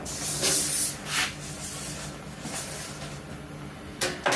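Hands sliding and rubbing along a thin sheet-metal split stovepipe section as it is bent, a soft hissing rasp that comes and goes. A brief louder rasp comes near the end.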